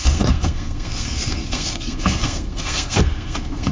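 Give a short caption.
A brush scrubbing caked chain oil and grime off a plastic motorcycle part over a diesel-and-petrol cleaning bath: a quiet, steady scratchy rubbing, broken by three short knocks.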